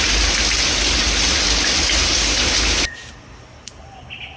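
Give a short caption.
Steady rain falling.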